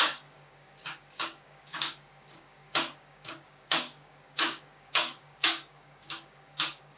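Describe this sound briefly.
Metal spatulas chopping and tapping on a steel ice-cream-roll cold plate, smashing chocolate-nut bars into the ice cream.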